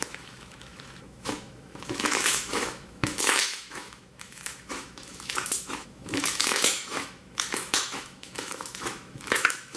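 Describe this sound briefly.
Hands kneading and squeezing a lump of slime, with wet squishing and clusters of quick clicks and pops from air being pressed out.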